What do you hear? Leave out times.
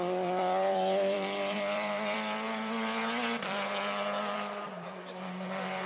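Lada saloon rally car's engine held at high revs at full throttle as it passes and pulls away, the note staying nearly constant in pitch.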